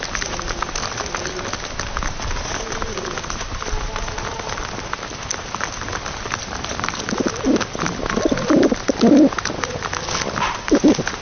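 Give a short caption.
Domestic pigeons cooing faintly and low while they feed, with scattered light clicks of pecking at grain on the ground.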